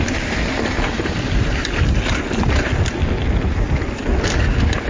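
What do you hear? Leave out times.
Full-suspension mountain bike descending rocky singletrack at speed: tyres rolling over dirt and rock, chain and frame rattling with frequent sharp clicks and knocks, over a steady rush of wind on the microphone.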